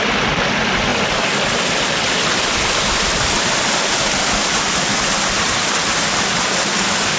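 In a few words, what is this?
waterfall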